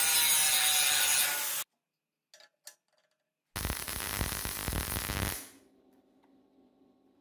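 MIG welder running two weld beads of about two seconds each, a steady crackling arc, joining a steel square duct to its flange plate. A faint steady hum follows.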